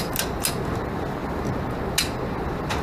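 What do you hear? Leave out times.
Ruger SR22 .22 LR pistol fired inside an indoor range booth.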